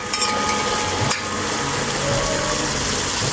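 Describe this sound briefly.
Curry frying and sizzling in a metal pot on a gas stove while a metal spoon stirs it, with scattered clicks.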